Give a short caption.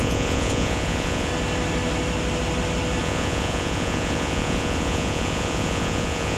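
Steady, loud ship's engine-room machinery noise: a constant dense drone with a steady hum.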